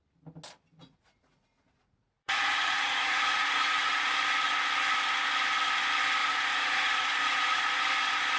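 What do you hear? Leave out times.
A few light taps and knocks.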